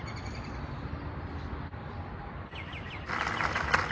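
Small birds chirping over a steady outdoor background hiss. The chirping grows louder and denser about three seconds in.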